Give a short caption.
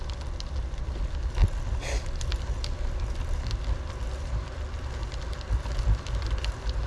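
Riding a bicycle without suspension, with wind rumbling on a handlebar-mounted camera mic over a steady hiss of tyres on asphalt, and scattered clicks and knocks as the frame rattles over bumps.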